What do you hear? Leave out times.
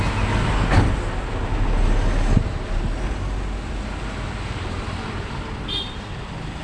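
A minibus engine and road noise heard from inside the passenger cabin.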